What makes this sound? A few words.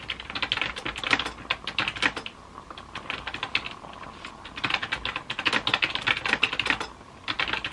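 computer keyboard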